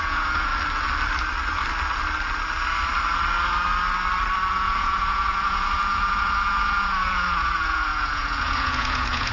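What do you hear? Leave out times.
Go-kart engine at racing speed, heard onboard. Its pitch climbs slowly along the straights and drops sharply as the kart slows for corners.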